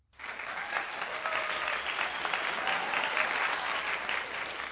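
Crowd applauding, many hands clapping at once, starting suddenly about a third of a second in.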